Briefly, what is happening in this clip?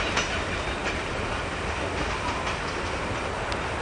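Passenger cars of a steam excursion train rolling away over jointed track, the wheels clicking over the rail joints.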